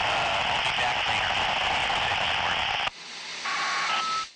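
Handheld VHF ham radio receiving a weak, noisy signal: a loud rush of static hiss that cuts off about three seconds in. Near the end comes a short two-note beep, the second note a little higher, and then the radio goes quiet.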